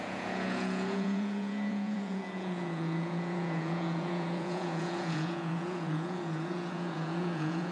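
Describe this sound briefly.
1998 Dodge Ram's 5.9-litre Cummins turbodiesel straight-six running flat out under load while pulling a sled, with a steady high engine note and a turbo whistle.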